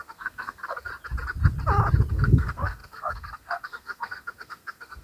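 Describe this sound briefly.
Chukar partridge calling.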